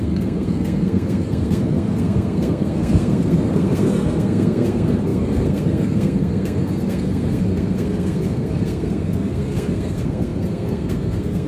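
Steady rumble of an airliner cabin as the plane rolls along the runway after landing, with a low hum running under it.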